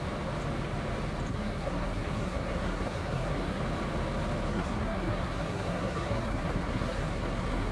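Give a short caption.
Steady, loud drone of a dredge's engines and machinery, mixed with the rush of its churning wake water.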